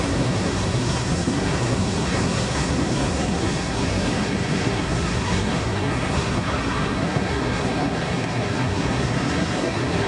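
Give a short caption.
Freight train cars (autorack, boxcar and tank cars) rolling past close by: a steady rumble of the moving train with the wheels clicking over the rail joints.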